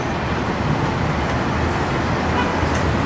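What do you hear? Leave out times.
City street ambience: steady traffic noise from passing road vehicles.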